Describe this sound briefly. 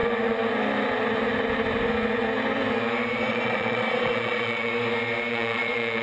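Onboard sound of a 450-size quadcopter's brushless motors and propellers in flight: a steady buzzing whine whose pitch wavers gently up and down as the throttle changes.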